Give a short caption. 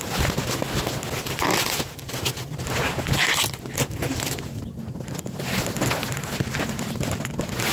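Ears of corn being snapped and torn off their stalks among rustling leaves and husks.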